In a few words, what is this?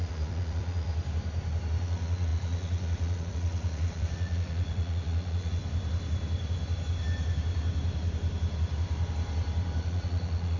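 diesel locomotive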